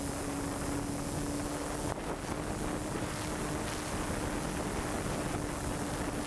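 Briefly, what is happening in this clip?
RC model plane's motor and propeller in flight, a steady drone that shifts slightly in pitch, heard from a camera mounted on the plane. Heavy wind rushing over the onboard microphone.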